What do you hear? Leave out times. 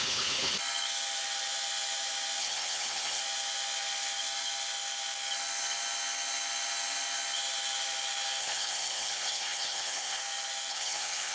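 Bandsaw running and cutting through a thick softwood block turned on a circle jig, a steady whine and hiss.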